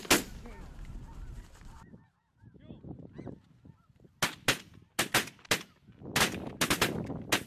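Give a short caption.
Snow geese calling overhead, broken by three volleys of shotgun fire from several hunters.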